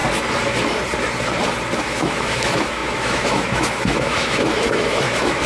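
Hands kneading soft flour tortilla dough in a plastic mixing bowl: quiet, irregular soft pats and thuds as the dough is pressed and turned.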